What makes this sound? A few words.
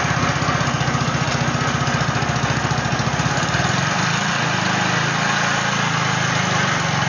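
scooter engine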